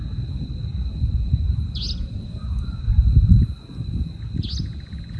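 Night insects keep up a steady high-pitched drone, while a short high call repeats about every two and a half seconds. Underneath runs a low rumble that swells briefly about three and a half seconds in.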